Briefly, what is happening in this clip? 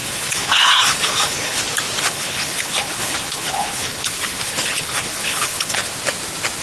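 Close-up chewing of a mouthful of crisp raw green vegetable, heard as irregular crunchy clicks.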